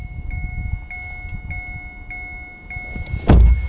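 A car's door-open warning chime dings steadily, about every 0.6 s, over a low rumble. About three and a half seconds in, a car door shuts with a loud thump.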